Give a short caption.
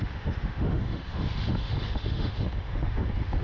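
Wind buffeting the microphone of a camera on a moving road bike, over the rumble of tyres on asphalt.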